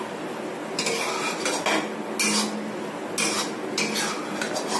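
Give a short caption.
Steel spoon stirring vermicelli in milk in a metal kadhai, clinking and scraping irregularly against the pan.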